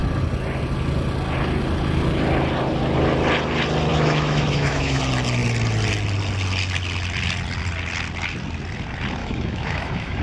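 P-40 Warhawk fighter's piston engine in a low, fast flyby. The engine note drops steadily in pitch from about three and a half seconds in as the plane passes, then fades into a steady drone.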